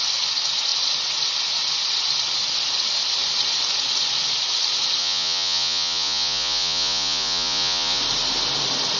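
Diced onion sizzling in garlic butter in a frying pan over low heat, a steady soft hiss.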